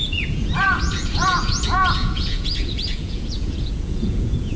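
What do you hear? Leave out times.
Outdoor bird ambience: many small birds chirping throughout.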